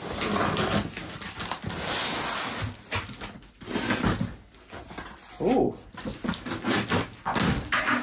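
Large cardboard box being opened by hand: flaps pulled back and blue packing tape peeling and tearing, with rustling and short squeaky peeling sounds and two sharp snaps, about four seconds in and near the end.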